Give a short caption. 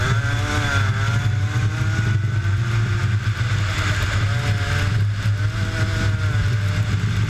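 Two-stroke kart engine heard from the driver's seat, its pitch rising and falling as it accelerates and slows through the corners over a steady low rumble.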